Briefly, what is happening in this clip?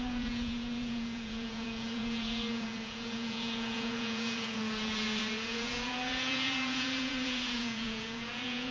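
Claas Jaguar 940 forage harvester chopping grass: a loud, steady machine drone whose pitch sags several times and recovers as the crop load on the engine and chopper changes.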